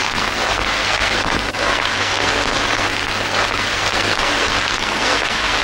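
Steady hiss with scattered crackles and a low hum: the background noise of an old film soundtrack, with no other sound standing out.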